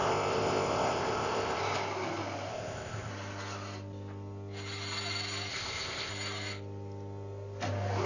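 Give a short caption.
Milling machine spindle running with an edge finder in it during edge finding.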